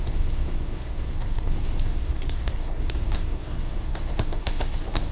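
Soft computer keyboard keystrokes and mouse clicks, a scattering of separate light clicks, over a steady low hum.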